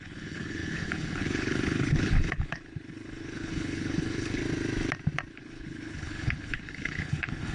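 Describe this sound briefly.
Dirt bike engine running under way on a rough trail.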